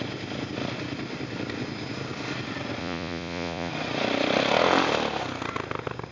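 Quad bike (ATV) engines running. One quad rides up and passes close by, growing louder to a peak about four and a half seconds in and then fading, while the others run in the background.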